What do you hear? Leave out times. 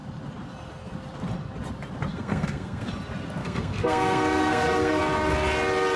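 Diesel locomotive air horn sounding a chord in four blasts, long, long, short, long: the standard signal for a grade crossing. Underneath runs the rumble and wheel clatter of the passing passenger train.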